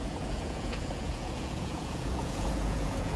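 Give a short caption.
Steady outdoor street ambience: a low rumble with an even hiss of noise over it.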